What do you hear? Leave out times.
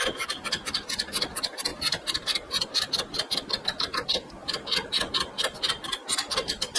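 320-grit sandpaper being wrapped around a small dowel, with rustling and scraping.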